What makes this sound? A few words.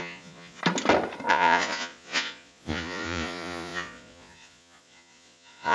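pressure pot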